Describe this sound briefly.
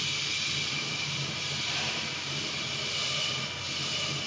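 Steady drone of running machinery: a constant low hum with a hiss above it.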